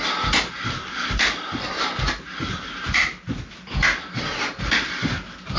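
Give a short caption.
A person doing seal jacks.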